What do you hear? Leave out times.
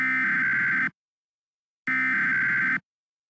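Emergency Alert System tones.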